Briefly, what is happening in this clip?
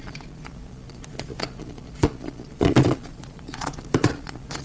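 Ice cubes being crunched between the teeth, close to the microphone.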